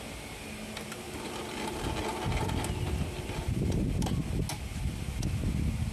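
Norio Yamazaki electric sewing machine running steadily as it stitches a buttonhole in zigzag stitch. The hum grows louder about two and a half seconds in, with two sharp clicks shortly after.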